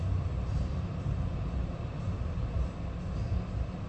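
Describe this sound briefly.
Low, steady rumble of an Xpeng G6 electric car's cabin as the car slowly steers itself into a parking bay.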